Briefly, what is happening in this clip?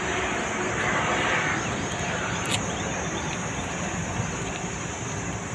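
Road traffic noise over a steady hiss.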